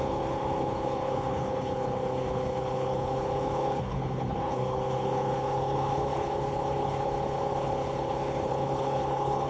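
Motorcycle engine running at cruising speed, with wind and road noise, heard from a camera mounted low on the bike. The note is steady, with a brief break about three and a half seconds in, after which the pitch slowly rises.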